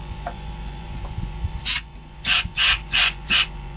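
Compressed air blown through the fuel lines from a nozzle in short hissing blasts. One blast comes about two seconds in, then a quick series of about three a second.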